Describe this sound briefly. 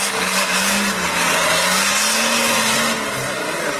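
Off-road 4x4's engine revving hard as it climbs a steep muddy slope, its pitch wavering up and down, over a rough, crackling noise.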